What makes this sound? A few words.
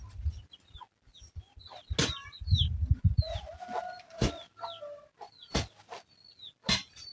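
hoe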